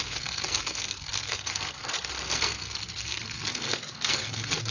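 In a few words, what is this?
plastic bag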